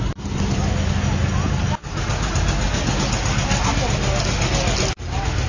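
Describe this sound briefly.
Busy crowd and traffic noise with many voices and a few short horn toots, broken by sudden changes where short clips are cut together.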